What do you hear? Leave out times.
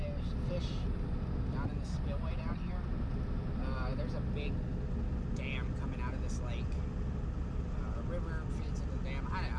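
Vehicle engine and road noise heard inside the cab while driving: a loud, steady low drone.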